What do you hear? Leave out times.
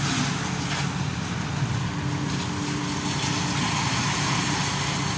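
Diesel engine of a Carmix self-loading concrete mixer running steadily at a constant speed.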